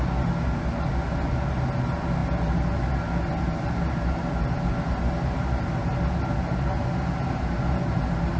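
Steady hum of lab ventilation, such as a fume-hood or air-handling fan, with a faint held whine in it.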